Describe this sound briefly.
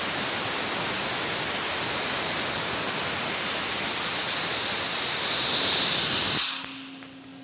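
Dry ice blaster firing through a flat nozzle: a loud, steady hiss of compressed air and dry ice blasting a metal surface.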